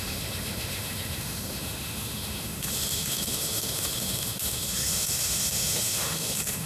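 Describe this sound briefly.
Radio-controlled model crawler crane working: its small electric motors whine faintly as it swings and works the clamshell bucket.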